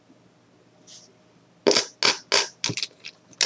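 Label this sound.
clicks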